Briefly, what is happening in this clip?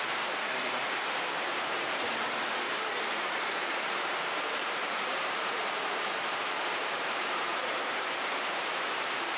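A steady rushing noise, even and unbroken, like wind or running water.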